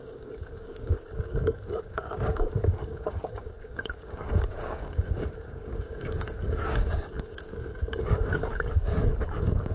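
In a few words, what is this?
wading water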